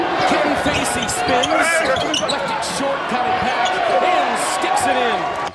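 Live basketball game sound in an arena: a ball bouncing on the hardwood court amid crowd noise and voices.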